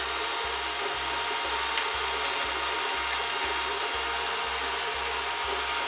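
Small electric gear motor of a Huina 1:10 diecast RC forklift running steadily with a buzzing gear whine as it raises the forks up the mast.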